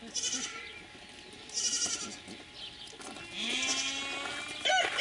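A young doe goat bleating: a low call about two-thirds of the way in, then a loud, quavering bleat starting near the end. Before that, footsteps crunch on gravel.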